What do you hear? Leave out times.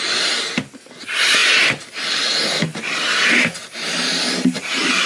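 Hand air pump inflating a large latex balloon.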